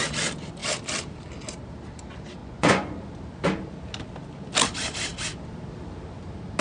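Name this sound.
tools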